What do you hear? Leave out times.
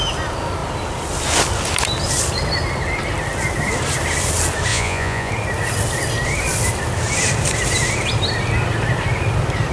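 Outdoor ambience: small birds chirping and twittering over a steady low rumble, with a few short clicks.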